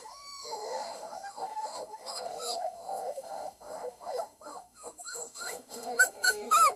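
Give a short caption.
Three-week-old Redbone Coonhound puppies whining and crying in a quick string of short rising-and-falling cries, complaining at being penned apart.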